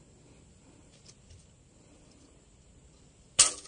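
A taut marking string (chalk line) snapped once against a coconut palm log to mark a straight cut line: a single sharp crack about three and a half seconds in, after a few faint ticks.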